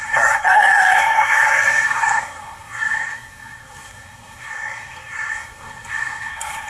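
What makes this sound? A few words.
rooster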